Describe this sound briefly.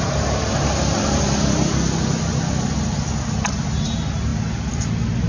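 Steady low background rumble and hiss.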